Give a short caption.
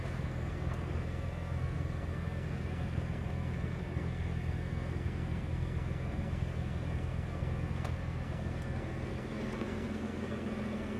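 Nissan GT-R's 3.8-litre twin-turbo V6 idling steadily.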